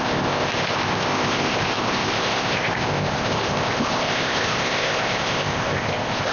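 A distant boat engine droning steadily under a continuous wash of wind and small waves lapping on a rocky lakeshore.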